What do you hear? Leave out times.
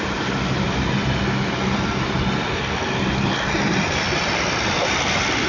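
Kubota M6040SU tractor's diesel engine running steadily under load as it pulls a rotary tiller through flooded paddy mud.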